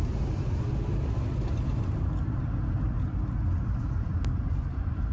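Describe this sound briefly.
Road and engine rumble of a moving car, heard from inside the cabin while driving in traffic.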